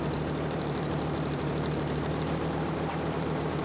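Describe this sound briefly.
1946 Oliver 70 Row Crop tractor's six-cylinder engine running steadily while the tractor drives along.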